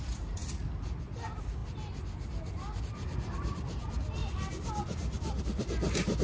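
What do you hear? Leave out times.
Graphite lead-holder pencil scratching across paper on a clipboard.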